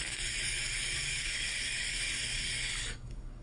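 A long drag on an Eleaf iStick temperature-control mod firing a 0.5 ohm titanium coil in a Mellow V2 tank, set to 540 degrees: a steady hiss of the coil vaping and air being drawn through the tank. It lasts about three and a half seconds and stops suddenly.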